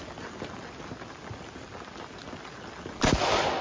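Big-bore PCP air rifle, a Samyang modified with a copper barrel, firing a single copper bullet: one sharp report about three seconds in, followed by a short decaying tail.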